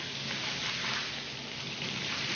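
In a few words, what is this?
water spray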